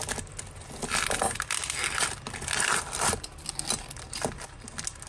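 Plastic packaging crinkling and rustling as jewellery is unbagged by hand, with a few light clicks scattered through it.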